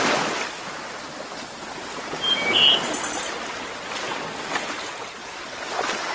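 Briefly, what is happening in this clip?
Sea waves washing in, the surf swelling and falling several times, with a few brief high-pitched chirps over it.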